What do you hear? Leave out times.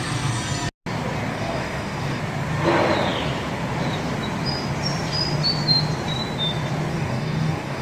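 Steady low background hum.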